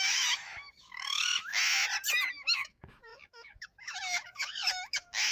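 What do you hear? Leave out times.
Ring-necked parakeets screeching.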